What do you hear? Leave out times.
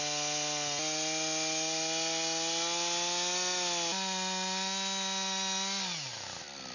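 Gas chainsaw ripping lengthwise through a white pine log in a chainsaw mill to cut a 2-inch board.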